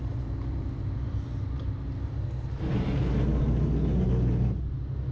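Marine diesel engines idling with a steady low rumble. About three seconds in, a louder rushing noise rises over it for about two seconds, then drops away.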